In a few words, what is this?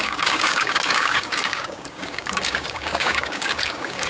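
water sloshing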